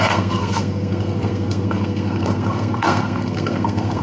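Coloured water boiling in a kadai as ground poha powder is stirred in with a steel spoon, with one sharp tap about three seconds in.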